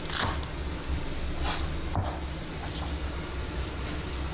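Chef's knife chopping green onions on a plastic cutting board: one last chop about half a second in, then a sharp knock of the blade on the board around two seconds in and two quick knocks near the end.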